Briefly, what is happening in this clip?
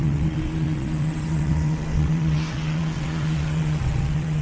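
Motorboat engine running at a steady, constant pitch as the boat cruises, with water and hull noise beneath it.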